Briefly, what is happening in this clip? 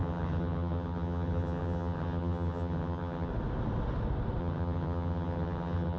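Steady road and engine noise of a moving car, heard from inside the cabin, with a low rumble and a faint hum.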